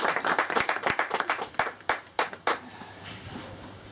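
A small group applauding by hand, the clapping thinning to a few single claps and dying out at about three seconds.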